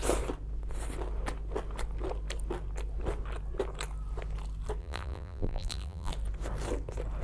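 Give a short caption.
Close-up eating sounds: biting and chewing spice-coated grilled meat pulled off skewers, a dense run of small crunches and wet clicks over a low steady hum.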